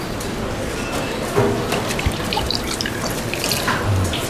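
Small wet clicks and drips as raw lamb shanks are packed into a cast-iron pot, then veal stock is poured over them near the end.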